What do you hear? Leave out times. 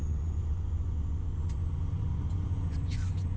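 A heavy truck's diesel engine droning steadily at highway cruising speed, heard from inside the cab along with road noise.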